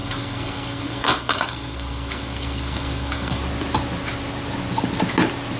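Small sharp metallic clicks and taps of steel tweezers and a tiny screw against the metal body of a Kodak Retina IIIS camera as the screw is set into its hole. A handful of separate clicks, the loudest about a second in.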